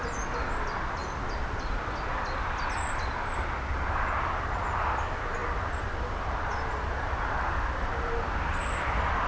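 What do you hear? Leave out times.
Electric multiple-unit passenger trains running on the line.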